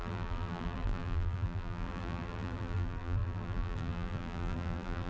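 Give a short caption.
Steady road noise inside a moving car.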